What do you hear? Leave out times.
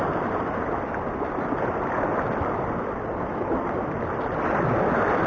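Sea waves washing over a shallow coral reef, with wind on the microphone.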